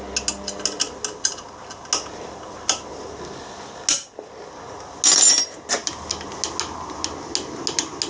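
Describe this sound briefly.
Light metal clicks and taps from handling a spanner and a dial indicator on its magnetic base on a steel bench.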